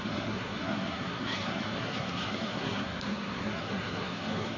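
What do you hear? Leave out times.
Steady hum of kitchen machinery.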